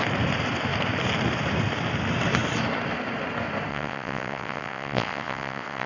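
Wind buffeting the microphone as an electric unicycle rolls along a snow-covered path, a steady rumbling rush. Near the end come two sharp clicks about a second apart.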